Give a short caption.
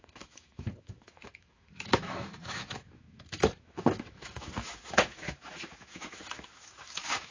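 Cardboard mailer being pulled and torn open by hand.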